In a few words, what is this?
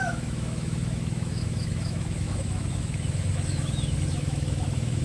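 rooster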